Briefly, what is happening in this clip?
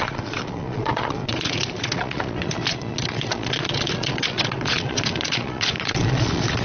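Plastic and foil food pouches crinkling and rustling as rice cakes, fish cakes and seasoning powder are shaken out of them into a paper cup.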